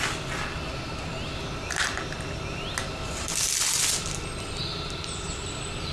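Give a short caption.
Metal spoon clicking and scraping against small plastic dessert cups as chopped Toffifee pieces are dropped onto the cream.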